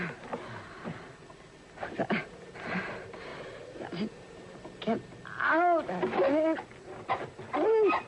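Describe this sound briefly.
Voices without clear words: short pitched cries or laughs that rise and fall, coming in several bursts.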